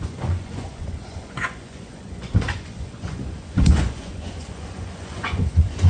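Small plastic toy parts and packaging handled on a hard tabletop: scattered light clicks and taps, the sharpest about three and a half seconds in.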